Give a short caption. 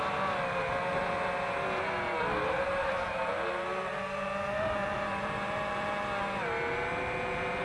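FPV quadcopter's brushless motors and propellers whining.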